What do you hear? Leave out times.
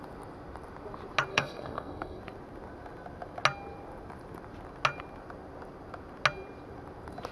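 Pet rabbit eating and gnawing.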